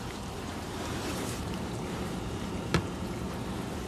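Soft-bristle brush scrubbing a bleach solution onto a stucco wall, a steady hiss, with one sharp click about three seconds in.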